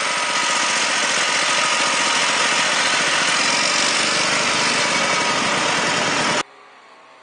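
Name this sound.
snowmobile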